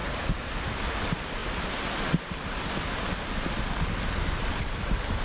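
Wind blowing across the camera microphone: a steady rushing with low buffeting rumble, and one brief knock a little over two seconds in.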